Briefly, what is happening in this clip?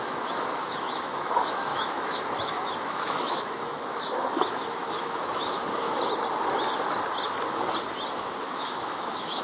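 Ducks calling: many short, high calls repeated throughout, over a steady background wash.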